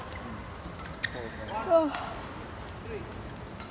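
Badminton rackets striking a shuttlecock in a rally: sharp hits, the loudest about two seconds in. Voices call out in the arena around it.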